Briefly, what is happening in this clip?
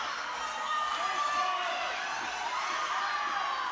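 Hockey spectators shouting and cheering, many voices overlapping at once without clear words.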